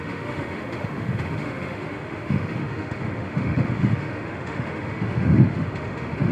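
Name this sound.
freight train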